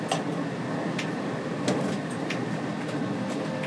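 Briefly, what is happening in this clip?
Stockholm metro C20 train running along the track, heard from on board: a steady rumble with scattered sharp clicks and knocks from the wheels and running gear.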